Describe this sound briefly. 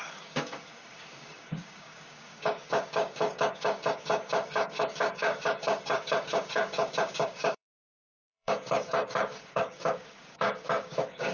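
Kitchen knife slicing a cucumber on a thick wooden cutting board.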